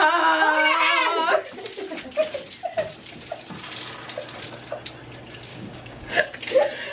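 Soda poured from bottles over a person's head, splashing and dripping onto a shower floor. It follows a loud high-pitched cry at the start, and more voice comes near the end.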